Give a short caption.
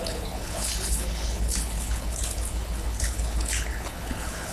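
Close-up eating sounds of a person eating khichdi by hand: chewing, with many short wet mouth clicks and smacks, and soft squishing as fingers mix the rice and fried vegetables.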